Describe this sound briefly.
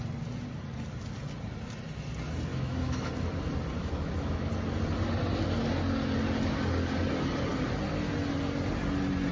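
Street background noise: a steady low traffic rumble.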